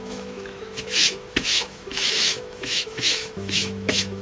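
Plastic bag crinkling and rustling in irregular bursts, starting about a second in, as something is handled inside it.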